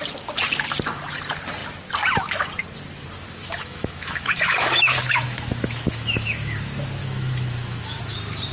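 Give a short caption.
Asian small-clawed otters giving short, high squeaky chirps on and off while water splashes and sloshes around them at the pool edge.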